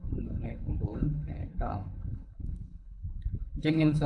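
A man talking quietly, with a few computer mouse clicks as a dropdown choice is made, then louder speech starting just before the end.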